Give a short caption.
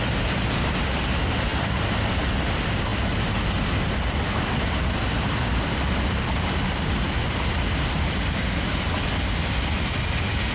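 Freight train of container and tank wagons rolling past, a steady rumble of wheels on rail.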